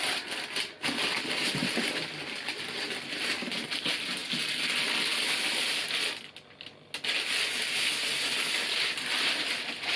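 Tissue paper rustling and crinkling as it is unfolded and lifted away from a shoe box, with a brief pause about two-thirds of the way through.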